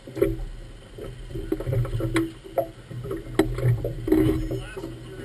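Boat engine idling with a steady low hum, with several sharp knocks and clunks over it.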